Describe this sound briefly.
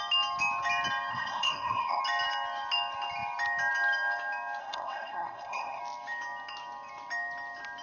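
Wind chimes ringing.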